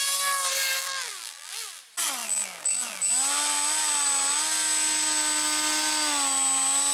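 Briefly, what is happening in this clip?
Electric RC airboat (AquaCraft Cajun Commander on a 3S LiPo) with its motor and propeller whining, the pitch rising and falling as the throttle is worked.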